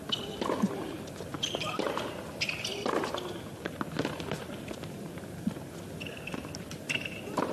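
Tennis rally on a hard court: sharp racquet-on-ball strikes about once a second, with short squeaks of the players' shoes on the court between shots.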